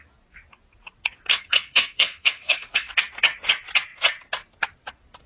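An Indian ringneck parakeet making a rapid run of short, sharp, evenly spaced sounds, about four a second, which build up, peak and then fade away.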